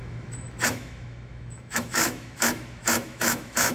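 Milwaukee Fuel cordless power tool snugging up a bolt in short trigger pulls: one brief burst just before a second in, then six quick bursts close together in the second half.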